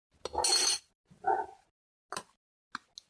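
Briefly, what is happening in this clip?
A metal ladle and spoon clinking against dishes while broth is served out, with a liquid plop. There are several clinks and ticks.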